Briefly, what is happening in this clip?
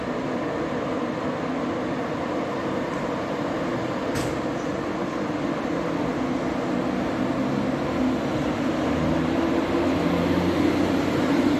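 A Dutch NS electric locomotive of the 1600/1700/1800 family passing along the platform.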